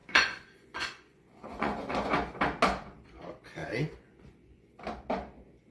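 Metal utensil clinking and scraping against a pan as food is cooked: a sharp clack about a third of a second in, a run of clatter through the middle, and a few more knocks near the end.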